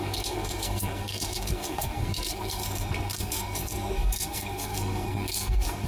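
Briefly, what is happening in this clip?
Kitchen knife slicing bell pepper and onion, with the pieces set down in a glass baking dish: scattered light clicks and taps, some louder than others.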